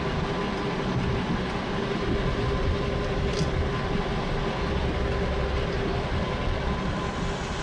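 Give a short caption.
The Mercedes ML430's 4.3-litre V8 idling steadily.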